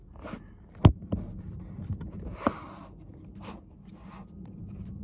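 A few sharp clicks and knocks with soft rustling between them; the loudest click comes about a second in and another near the middle.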